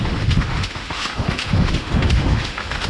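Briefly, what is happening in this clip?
Hooves of a ridden horse striking a gravel trail at a brisk pace: a steady run of low thuds with sharp crunching clicks of gravel.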